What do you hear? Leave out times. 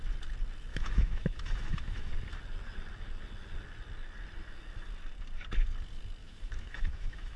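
Mountain bike riding fast down a dirt singletrack: tyres rolling over dry dirt and the bike rattling, with a low rumble of air rushing past. Sharp knocks from bumps and drops come several times.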